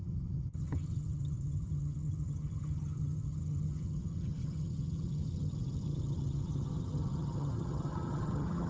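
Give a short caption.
Outdoor ambience: a steady low rumble of traffic and wind.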